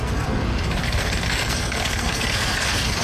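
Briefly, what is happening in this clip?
Tow truck's engine running steadily while heavy steel chains clink and rattle as they are handled at the truck's winch and frame.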